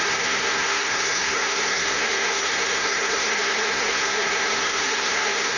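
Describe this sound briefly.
Kawasaki sport bike engine held at high revs at speed: a steady whine that does not rise or fall, over the rush of wind on the onboard microphone.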